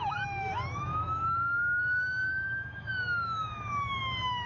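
Police car siren: a couple of quick yelps, then a slow wail that rises for about two seconds and falls again, over a steady low rumble.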